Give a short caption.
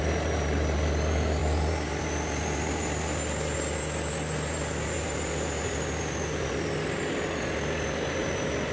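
Large diesel engine running steadily, with a high whine that rises and falls over it.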